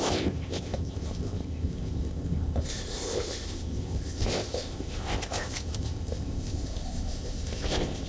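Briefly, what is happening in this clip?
A car engine idling steadily with a low, even hum, broken by a few sharp knocks.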